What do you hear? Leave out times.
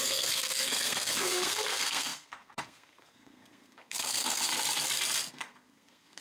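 Small motor and gears of a radio-controlled toy caterpillar buzzing and rattling as it crawls across the floor.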